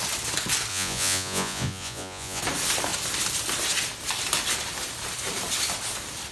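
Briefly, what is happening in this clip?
Labradoodle puppies at play: small paws pattering and scrabbling on a hard floor and plastic toys, with scattered light knocks and scuffles.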